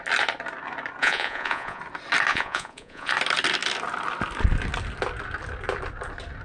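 Marbles rolling and clattering through a plastic marble-run track and funnel, in bunches of rattling clicks about once a second. A single dull thump comes about two-thirds of the way through.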